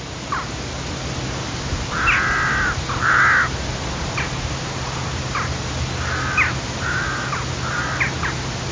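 Crows cawing: a loose series of harsh calls, loudest in a pair about two and a half and three and a half seconds in, over a faint steady low hum.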